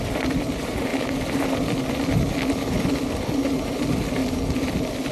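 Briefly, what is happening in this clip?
Electric unicycle rolling steadily over a gravel path: a constant motor hum over a rough rumble of tyre on gravel and wind, with a few faint ticks of grit.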